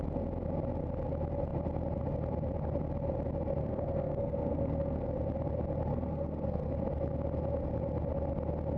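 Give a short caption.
Van's RV-6 light aircraft's piston engine and propeller running steadily, a constant drone heard from inside the cockpit.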